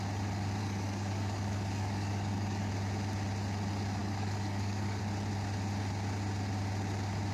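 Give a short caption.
Doppstadt DW 3060 slow-speed shredder running while it shreds brushwood, its diesel engine giving a loud, steady drone with a deep hum.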